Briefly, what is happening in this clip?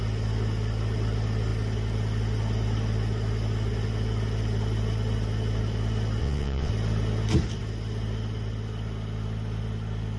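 Engine of a bucket truck running steadily at idle.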